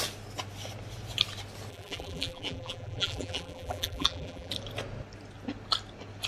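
Close-up chewing and biting of smoked pork leg, heard as faint, scattered soft clicks and crunches. A low steady hum runs underneath and stops about two-thirds of the way through.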